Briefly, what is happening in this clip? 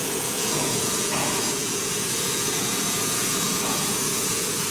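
CNC router machinery running steadily: an even hiss with a constant mid-pitched hum.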